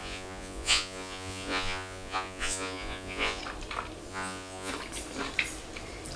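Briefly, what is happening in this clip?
A person slurping and chewing zucchini noodles eaten off metal chopsticks: a run of short, wet mouth sounds scattered throughout.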